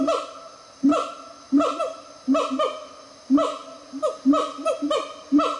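Siamang calling: a run of loud, short, resonant calls about two a second, each starting sharply and dropping briefly in pitch, made with its inflatable throat sac.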